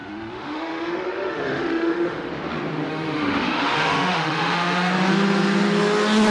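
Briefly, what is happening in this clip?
Rally cars at full speed one after another in three passes, engines revving hard through the gears with the pitch climbing and dropping at each shift.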